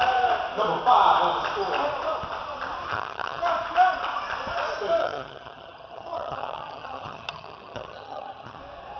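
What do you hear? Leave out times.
Basketball game: many voices shouting from players and spectators, with a basketball bouncing on the hardwood court.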